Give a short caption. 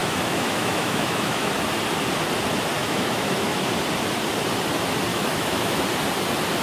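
Water rushing through a sluice gate and churning white over its concrete baffle blocks: a loud, steady rush.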